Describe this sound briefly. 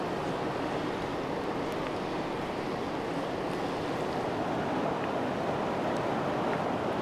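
Steady rushing of flowing water, an even unbroken wash of sound.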